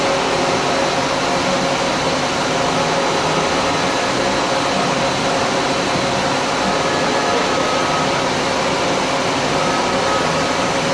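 FEMCO HL-35 slant-bed CNC lathe standing powered up and idle: a steady machine hum with several steady whining tones.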